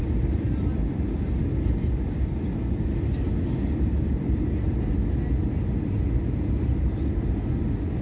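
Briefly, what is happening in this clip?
Steady cabin rumble of an Airbus A320-233 on descent, heard from a seat over the wing: the IAE V2500 engines and the airflow past the fuselage make a deep, even drone that holds level throughout.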